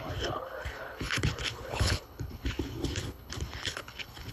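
Paper being folded and creased by hand, giving a few irregular sharp crackles and clicks, the loudest a little before the end.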